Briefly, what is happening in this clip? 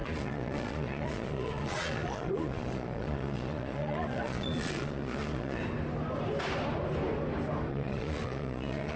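Work at a pizza deck oven.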